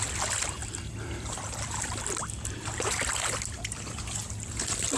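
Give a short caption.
Footsteps sloshing through shallow water and wet ground, a string of irregular splashes and steps.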